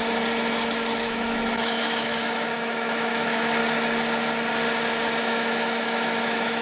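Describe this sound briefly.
Band saw running with a steady motor hum, its blade cutting through a thin wooden board. The hiss of the cut rises and falls several times as the board is fed and turned along the marked lines.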